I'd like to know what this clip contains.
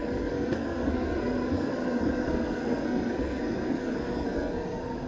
Soundscapes > Urban
Passing Tram 15
city, field-recording, outside, street, traffic, tram, trolley, urban